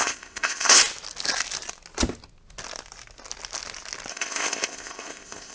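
Clear plastic bag crinkling and rustling as it is unwrapped by hand, with a sharp loud crackle about a second in and another just after two seconds, then quieter rustling.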